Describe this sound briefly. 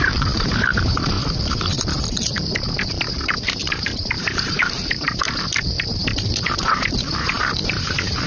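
Pencil scratching and tapping on paper in short, irregular strokes, heard faintly over a steady high hiss.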